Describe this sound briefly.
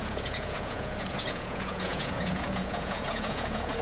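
Engine of the resort's tour tram running steadily as it drives along, heard from on board, with a low hum and constant small rattles.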